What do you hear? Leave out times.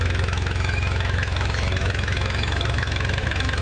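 Vintage farm tractor's engine running at a low, steady speed as the tractor is driven slowly.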